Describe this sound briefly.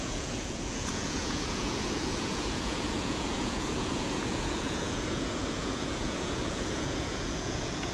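Steady, even rush of water pouring over a dam spillway, a constant wash of noise with no break.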